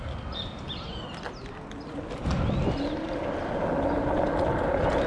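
Wind rushing over the microphone, with road noise, while riding an electric mini motorbike. The rush steps up in loudness about two seconds in.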